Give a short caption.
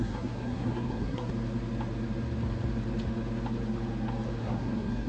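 Steady low machine hum, with faint soft clicks of someone chewing food.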